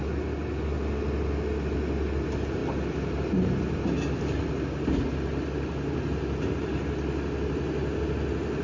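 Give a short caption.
Sany SY365H crawler excavator's diesel engine running steadily, with a few short knocks.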